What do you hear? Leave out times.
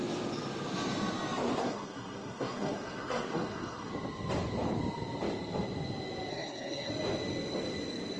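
A London Underground 2009 Stock Victoria line train running in to the platform and braking to a stop. Its electric motor whine falls steadily in pitch as it slows, over a rumble and repeated clicking of wheels on the rails.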